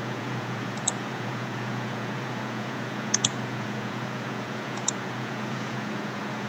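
Computer mouse buttons clicking: a single click, a quick double click about halfway through, then another single click, over a faint steady hum.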